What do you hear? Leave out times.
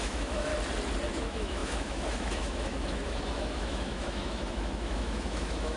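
Steady wind buffeting the microphone over the low rumble of a navy ship coming alongside a pier, with sea wash against the hull.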